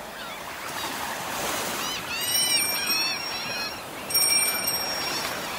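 Gulls calling faintly, a quick run of arching cries about one and a half to two and a half seconds in, over a soft wash of surf.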